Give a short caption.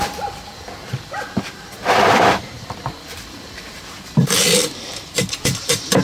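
Kitchen utensils and pots clinking and knocking in irregular sharp clicks.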